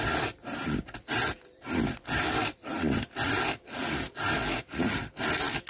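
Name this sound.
hand saw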